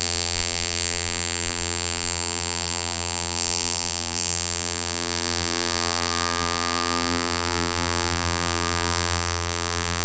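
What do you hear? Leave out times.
Class 159 diesel multiple unit at the platform, its underfloor Cummins diesel engines running steadily.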